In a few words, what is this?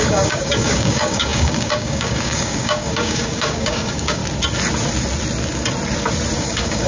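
spatula on griddle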